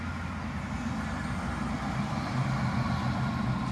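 Articulated tram running past on grass-covered track: a steady low rumble of motors and wheels on the rails with a faint whine above it, growing a little louder about halfway through as it draws level.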